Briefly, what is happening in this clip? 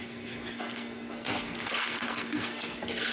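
Kitchen cookware and utensils clattering.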